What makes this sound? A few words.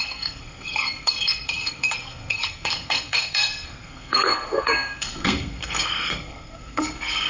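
spoon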